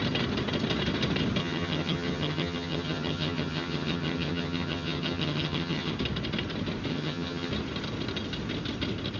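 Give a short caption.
Tractor engine running steadily as the tractor drives past, slowly fading as it moves away.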